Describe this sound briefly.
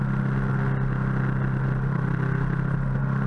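Ducati motorcycle engine running at a steady road speed.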